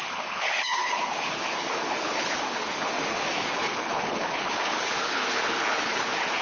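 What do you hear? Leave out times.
Diesel multiple unit train passing at speed, its wheels clattering on the rails with a loud rushing noise.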